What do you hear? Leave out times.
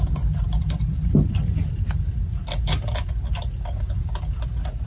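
Small clicks and taps of metal clock parts and tools being handled as a Telechron electric clock movement is put back together.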